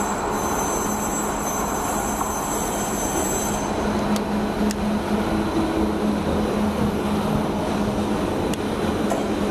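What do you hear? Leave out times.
Stadler Variobahn light-rail tram passing through a tunnel.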